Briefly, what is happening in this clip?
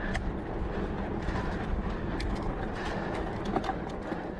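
Mountain bike descending a rough dirt trail: a steady rush of wind and tyre noise, with rattling knocks from the bike over bumps.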